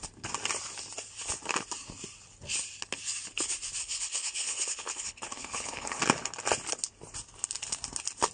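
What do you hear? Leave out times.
Glossy laminated sachets of powdered kissel mix crinkling and crackling as fingers rub, squeeze and shuffle them: a dense, quiet rustle full of sharp little crackles.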